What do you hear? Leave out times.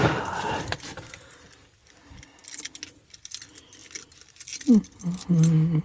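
A key ring jangling at the ignition, with knocks and rustling from someone moving about in the cab.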